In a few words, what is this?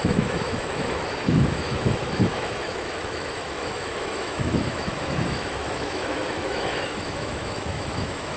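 insects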